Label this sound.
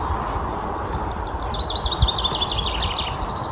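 bird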